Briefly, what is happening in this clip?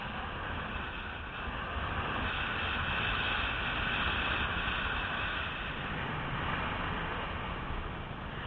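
Wind noise from in-flight airflow over a body-mounted camera's microphone under a speed-flying wing.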